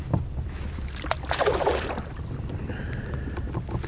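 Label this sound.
water splash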